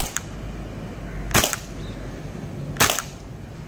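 Tokyo Marui HK USP Compact gas blowback airsoft pistol firing four single shots, each a sharp crack, spaced about one to one and a half seconds apart.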